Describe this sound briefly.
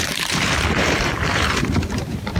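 A DVD set's packaging being crinkled and torn open by hand.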